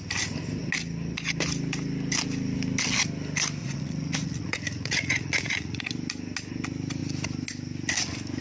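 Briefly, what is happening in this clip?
A machete blade chopping and scraping into dry, lumpy soil, working it over scattered fertilizer granules.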